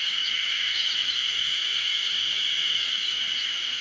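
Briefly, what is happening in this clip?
Steady, high-pitched buzzing drone of an insect chorus, unbroken throughout, with a couple of faint distant bird notes.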